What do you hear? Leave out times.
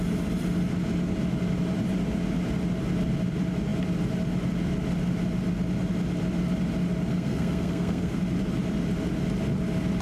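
Cabin noise inside a Boeing 737-800 taxiing, its CFM56 jet engines running at low taxi power.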